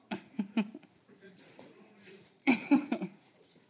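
A large dog making short vocal sounds while it plays with a cat: a few brief ones in the first second and a louder burst about three seconds in.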